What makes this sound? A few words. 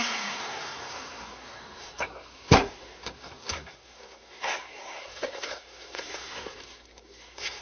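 electric motor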